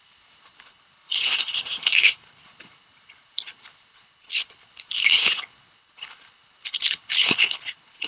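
Stiff card pages of a small spiral-bound photo book being turned by hand: four or five separate soft papery rustles and flicks, a second or two apart.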